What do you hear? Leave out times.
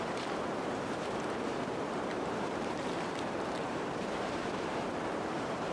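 Snow-blizzard wind ambience: a steady, even rush of wind noise that holds constant without swelling or fading.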